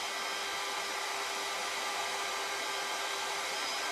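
Cordless battery drill running at a steady speed, drilling a hole into a metal lathe saddle: an even motor whine.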